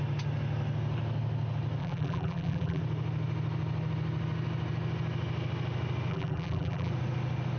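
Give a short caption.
Semi-truck's diesel engine running steadily under way, heard from inside the cab, a strong low drone with road noise.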